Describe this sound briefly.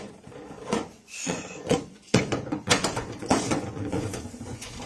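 Kitchen clatter of dishes and utensils being handled at a sink: irregular knocks and clicks.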